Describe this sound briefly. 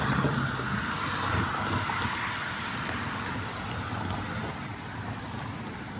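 Downtown street traffic: vehicles driving past with a low engine drone.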